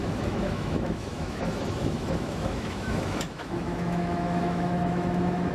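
Vintage electric tramcar running on its rails, heard from inside the car: a steady rumble and rattle of wheels and body. A sharp click comes about three seconds in, then a steady hum from the running gear sets in and holds.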